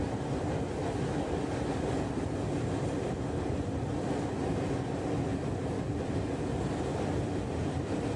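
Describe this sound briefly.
Moving passenger train heard from inside a coach near the door: a loud, steady rumble of the wheels running on the rails.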